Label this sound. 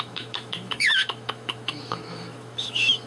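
budgie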